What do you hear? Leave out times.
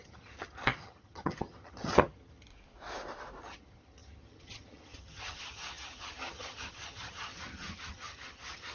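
A few light taps and paper sounds.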